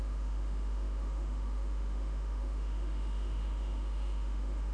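Steady electrical hum on the recording: a deep drone with a ladder of evenly spaced higher tones above it, typical of mains hum picked up by the microphone.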